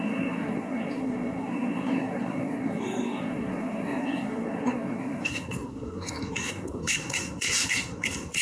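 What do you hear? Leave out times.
Metal fork clicking and scraping against a mixing bowl in quick, irregular taps while butter and condensed milk are mashed together.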